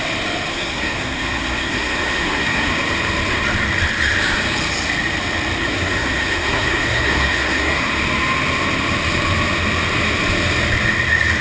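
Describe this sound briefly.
Go-kart engine running at racing speed over one full lap, its pitch rising on the straights and falling back into the corners several times.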